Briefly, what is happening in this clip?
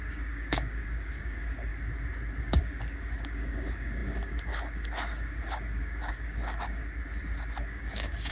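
Small sharp clicks and ticks from the metal parts of a Rotring 800 mechanical pencil as it is turned and its nose section unscrewed: several separate louder clicks.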